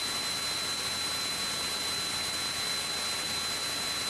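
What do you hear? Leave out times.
Steady faint hiss with a constant high-pitched whine running through it, unchanging throughout, with no engine sound or voices audible.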